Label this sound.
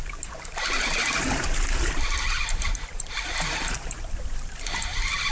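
fishing reel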